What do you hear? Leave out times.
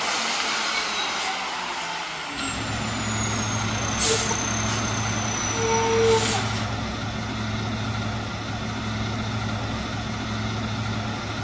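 Garbage truck sounds.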